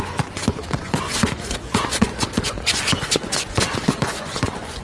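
A basketball dribbled hard on an outdoor court, a quick, uneven run of sharp bounces about two or three a second, mixed with the scuff of sneakers as the players move.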